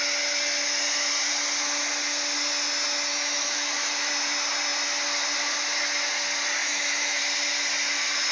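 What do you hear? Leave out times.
CNC router spindle running steadily at a constant pitch and level while its small ball-nose bit makes a finishing pass through softwood, a whirring cut with no let-up.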